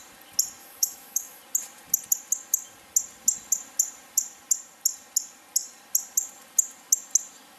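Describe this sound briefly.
Insect chirping outdoors.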